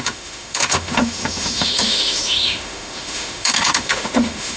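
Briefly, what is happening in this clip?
Metal clinks and taps of steel hand tools working a lathe's quick-change tool post while its centre height is set. Sharp clicks come in short clusters.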